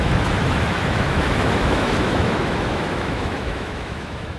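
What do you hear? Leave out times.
Wind rumbling on the microphone over surf washing against the rocks of a jetty.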